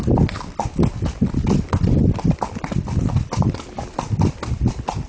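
A donkey's hooves clip-clopping on a paved road at a steady gait, about three hoofbeats a second.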